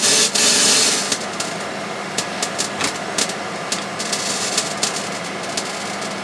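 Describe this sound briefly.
Proportional counter tube's pulses played through an audio amplifier: a dense, fast crackle of X-ray counts that merges into a hiss.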